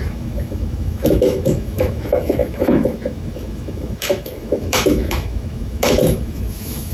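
Pineapple chunks spooned from a plastic container into a blender jar: a scatter of soft, irregular thuds and spoon clicks, each a short knock.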